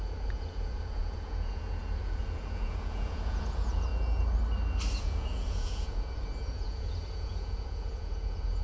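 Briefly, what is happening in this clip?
Diesel locomotive running at a distance: a steady low rumble with faint steady tones above it, and a few short hisses of released air.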